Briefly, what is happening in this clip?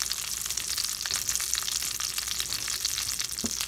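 Potato wedges frying in hot oil in a stainless steel skillet, with more oil just poured in: a steady crackling sizzle.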